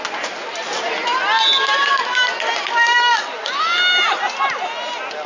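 A run of high-pitched shouted calls and yells from players or spectators, some held and arching in pitch, between about one and four and a half seconds in, with scattered light clicks in the background.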